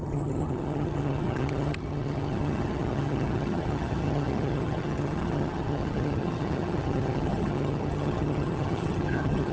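Steady low rumble of the 400 m container ship EVER AIM under way close by, with wind noise on the microphone and a steady hum over it; a brief click about one and a half seconds in.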